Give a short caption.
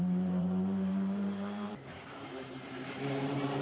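Opel Adam Cup rally car's four-cylinder engine revving hard, its pitch climbing through each gear and dropping at the shifts and lifts, over several passes cut one after another.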